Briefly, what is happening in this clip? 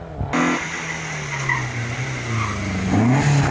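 Historic rally cars driven hard through hairpin bends one after another.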